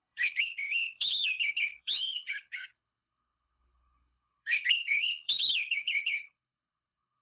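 Orange-headed thrush (anis merah) singing loudly in two phrases of rapid whistled and warbled notes, the first about half a second in and the second about four and a half seconds in, with a short pause between.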